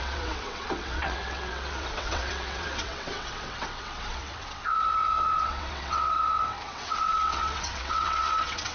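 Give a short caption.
Caterpillar 950H wheel loader's diesel engine working under load as the bucket is pushed into and lifted out of a rubble pile, with a whine that rises and falls in pitch.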